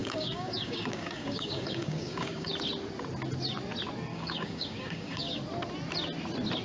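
Birds chirping over and over in short falling chirps, over a low murmur of distant voices, with a few sharp clicks.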